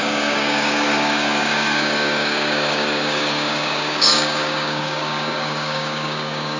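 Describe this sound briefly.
A small motorboat's engine heard across open water, its note rising and falling as the boat circles and changes speed, with wind on the microphone.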